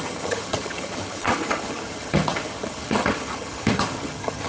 Recording of me walking down a very old wooden staircase and contiue walking through some other rooms with a stone floor and different room sices.